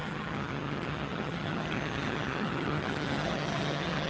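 Steady rumble of a distant vehicle, growing slowly louder, with a low steady hum coming in near the end.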